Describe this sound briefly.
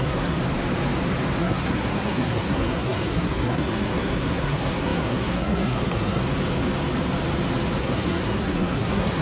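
Steady rush of airflow around a Schweizer SGS 2-32 glider's cockpit in flight, with a low steady hum under it.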